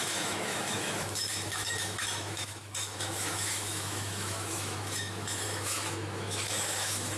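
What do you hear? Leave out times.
Metal teppanyaki spatulas scraping and clicking on a steel griddle while working coarse salt, over a steady sizzling hiss.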